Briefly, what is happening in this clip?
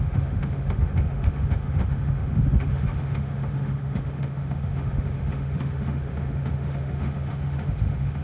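Caterpillar D6R crawler dozer working: its diesel engine runs steadily while the steel tracks clank and rattle.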